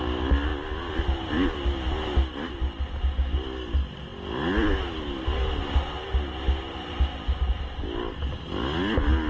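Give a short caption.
Dirt bike engine ridden hard on a trail, revving up and down again and again through the gears, with low thumps and rumble from the bumps.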